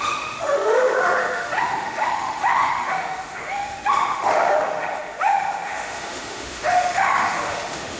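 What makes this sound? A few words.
dog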